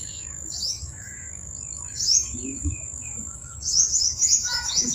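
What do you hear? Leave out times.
Small birds chirping.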